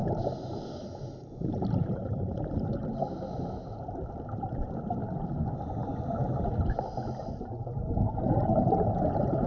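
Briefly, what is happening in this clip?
Scuba divers breathing through their regulators underwater.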